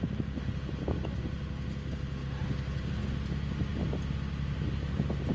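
Boat engine running steadily with a low drone, with small irregular knocks and splashes over it.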